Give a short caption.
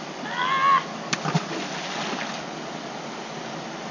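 Steady outdoor background hiss on a riverbank.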